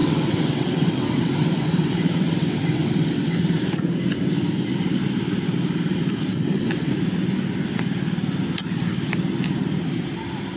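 Steady low rumble, with a single sharp click about eight and a half seconds in.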